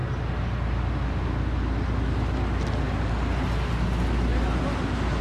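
Steady low rumble and road noise of a moving vehicle that carries the microphone, a little louder in the second half.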